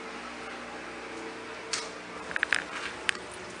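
Washer and dryer running: a steady machine hum, with a few light clicks in the second half.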